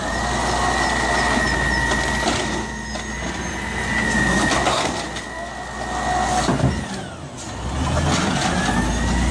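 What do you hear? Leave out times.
Automated side-loader garbage truck working carts: a steady high hydraulic whine as the arm lifts and dumps a cart.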